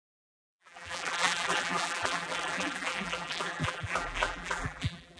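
Audience applauding, starting about a second in and thinning out to a few scattered claps near the end.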